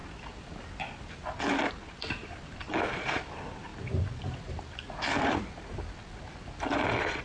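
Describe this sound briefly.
Close-miked mouth sounds of a person eating noodles in spicy broth.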